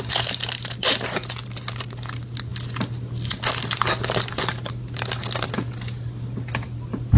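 Foil wrapper of a trading card pack crinkling and tearing as it is pulled open by hand, in irregular crackles. A single sharp knock near the end.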